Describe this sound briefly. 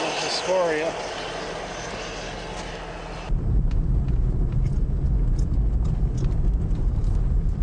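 A vehicle driving on a gravel road, heard from inside the cab.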